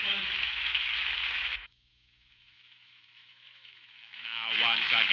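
Studio audience applauding and cheering, cut off suddenly about one and a half seconds in. After a moment of silence, crowd noise fades back up and a man's voice comes in near the end.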